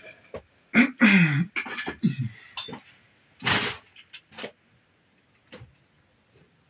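Rustling and handling noises as a large plush doll and its plastic wrapping are moved about, with a short wordless vocal sound about a second in and a few sharp rustles and clicks later on.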